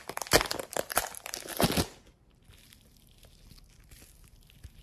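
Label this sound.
plastic wrapper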